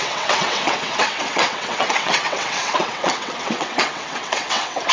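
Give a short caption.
Vintage steel passenger coaches rolling past, their wheels clacking over the rail joints in a steady, uneven run of clicks.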